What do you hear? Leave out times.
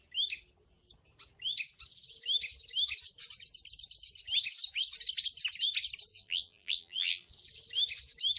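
Small songbirds singing in long bouts of rapid, high chirping with quick downward-sweeping notes, broken by short pauses now and then; a recorded bird-lure call.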